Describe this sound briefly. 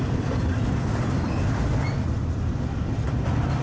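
Steady rumble of a double-stack intermodal freight train's loaded well cars rolling past on the rails.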